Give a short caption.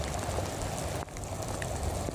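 Steady rain falling, with many individual drops ticking sharply through it and a few faint short rising chirps.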